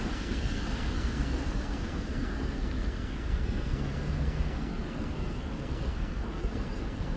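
Steady city street traffic noise with a low rumble of wind on the microphone from the moving bike.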